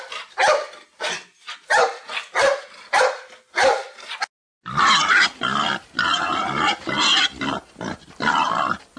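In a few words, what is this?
dog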